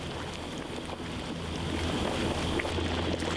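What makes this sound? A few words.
gas burner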